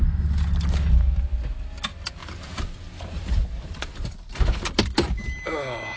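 Car engine idling, heard from inside the cabin, goes quiet about one and a half seconds in. Then keys jangle and things clatter as they are handled, and a short steady beep sounds near the end.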